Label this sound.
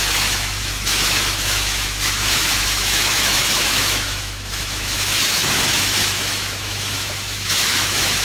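rushing noise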